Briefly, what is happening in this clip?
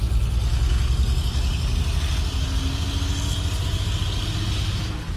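Motorcycle riding on a dirt road, its engine running under a steady heavy low rumble of wind on the bike-mounted camera's microphone.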